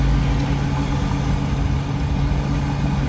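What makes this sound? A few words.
car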